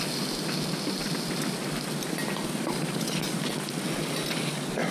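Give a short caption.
Scattered metal clinks and scrapes of shashlik skewers against dishes, as the cooked first batch of pork is taken off the skewers.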